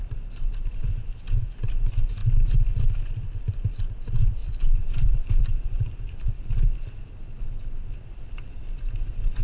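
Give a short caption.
Mountain bike descending a rocky dirt trail, heard from a helmet-mounted camera: a continuous low rumble of tyres and air rushing past, with frequent clicks and rattles of the bike over rocks and roots.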